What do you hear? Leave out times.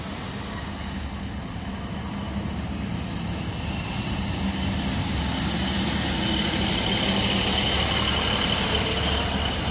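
A diesel multiple unit pulling into a platform and passing close by, its underfloor diesel engine droning and its wheels rumbling louder as it nears.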